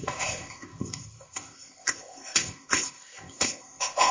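Spoon and fork clinking and scraping against a plate while eating, a string of sharp clinks about every half second.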